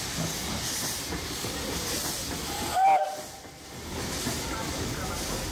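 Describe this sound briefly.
Er-class steam locomotive Er-794-12 pulling away.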